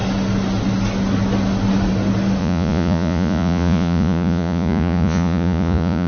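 A steady low machine hum with a rushing noise over it, and a couple of faint clicks.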